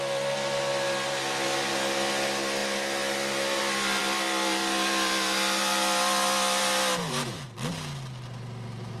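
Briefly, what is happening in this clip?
440-cubic-inch small-block V8 in a 4x4 pickup running at wide-open throttle under the load of a weighted pulling sled, its pitch holding high and rising slightly.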